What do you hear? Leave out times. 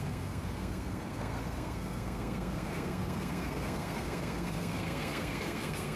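Diesel engine of a heavy cabover tractor truck pulling an empty flatbed trailer, running steadily as it approaches and passes close on a wet road.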